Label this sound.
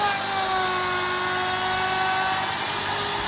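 router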